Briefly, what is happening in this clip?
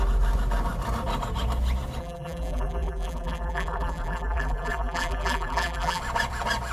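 Jeweler's saw blade cutting through a small sheet-metal pendant on a wooden bench pin, a steady run of rasping back-and-forth strokes.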